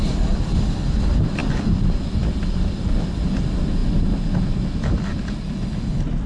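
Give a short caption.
Wind rushing over the microphone of a moving bicycle, a steady low rumble mixed with road noise.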